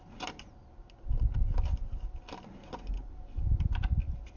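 Screwdriver backing out the screws that hold the hotend to a 3D printer's metal carriage, with the parts handled as they come free: a few small sharp clicks and two stretches of dull rubbing.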